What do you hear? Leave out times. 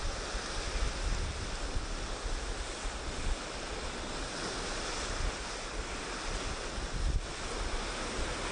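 Rough sea surf washing in and swelling louder and softer by turns, with wind rumbling on the microphone.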